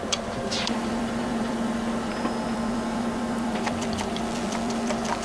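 Light clicks and taps of canned mushroom slices and black olives being dropped by hand onto a cheese pizza on a wooden board, with a sharper click about a second in. A steady low hum runs underneath.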